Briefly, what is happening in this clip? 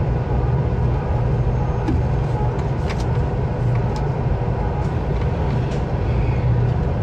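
Steady low hum and rumble inside a JR 383 series express train car standing at a station.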